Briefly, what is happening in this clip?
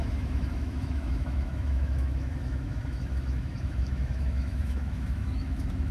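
Safari game-drive vehicle's engine running steadily as it drives, a loud low rumble with noise from the moving vehicle over it.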